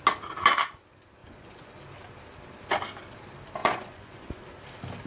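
Slotted spatula knocking against a cooking pot as yogurt is scraped in and stirred into the masala. There are a few sharp clacks within the first second, then two more about three and four seconds in.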